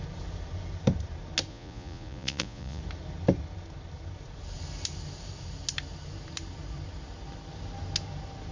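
Sharp, irregular clicks and taps of a Xiaomi Redmi 9A's casing being handled and pressed together, about nine in all, over a steady low hum.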